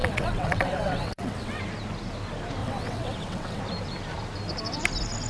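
Outdoor ambience of birds chirping over faint, indistinct chatter of a group of people, with a quick run of high repeated bird notes near the end.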